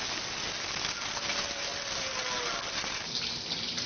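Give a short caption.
Water at a rolling boil in a small saucepan on a gas stove, bubbling with a steady rush, as chillies, tomatoes, shallots and garlic are parboiled until wilted.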